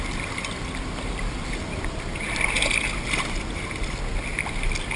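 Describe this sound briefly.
Kayak paddling on calm water: the paddle blade dipping.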